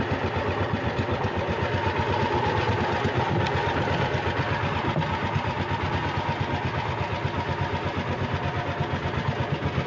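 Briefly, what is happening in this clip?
Engine of a small wooden fishing boat running steadily at an even speed, a fast regular putter.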